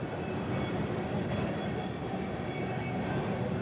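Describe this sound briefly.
Covered hopper cars of a freight grain train rolling past close by: a steady rumble and clatter of steel wheels on the rails, with faint thin squeals from the wheels now and then.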